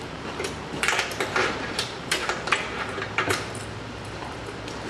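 A heavy tarp rustling and metal strap hooks clinking as a tarp corner is pulled down and hooked to a flatbed trailer's rail, with a burst of sharp clicks and rustles in the middle.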